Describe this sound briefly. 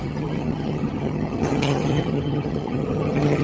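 Diesel engine of a tracked pile-drilling rig running under load.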